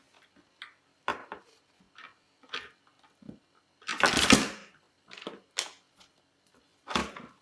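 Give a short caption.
Hard plastic parts of a reverse-osmosis filter's membrane housing being handled and twisted: scattered clicks, knocks and rattles.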